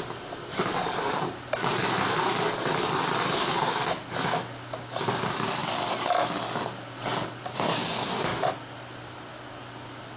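A small remote-controlled robot, running on a 180 mAh 7.4 V LiPo, whirs its electric motors in on-off bursts as it drives and turns on a laminate floor, with a sharp knock about six seconds in. The motors stop about eight and a half seconds in, leaving a faint hum.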